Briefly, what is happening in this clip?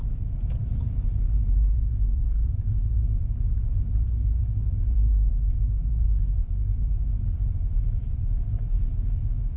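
Car cabin road noise: a steady low rumble of tyres rolling over cobblestone streets.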